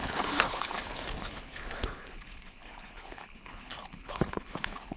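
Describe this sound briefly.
Handling noise as a landed Murray cod is laid and held on a plastic brag mat.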